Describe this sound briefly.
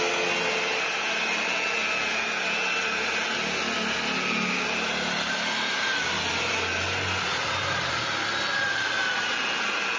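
Electric rotary polisher running steadily, its pad buffing a scooter's plastic body panel, with a motor whine that drifts slightly in pitch as it works.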